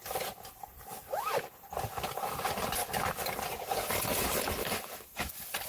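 Fabric carry bag being handled and unzipped: nylon rustling and a zipper, with scattered small clicks, loudest about three and a half seconds in.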